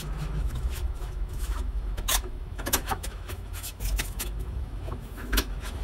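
Green masking tape pulled and torn from the roll, then pressed onto a pine shelf board: a few faint, short ripping and rubbing noises over a low steady hum.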